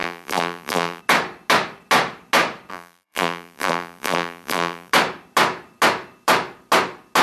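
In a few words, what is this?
hammer and chisel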